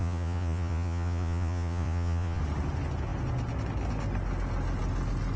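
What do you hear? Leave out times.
Jabiru 3300 flat-six aircraft engine and propeller in a static ground run, heard from the cockpit.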